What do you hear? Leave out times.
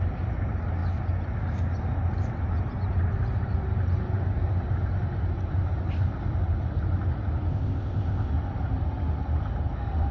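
Monorail train running on the elevated track.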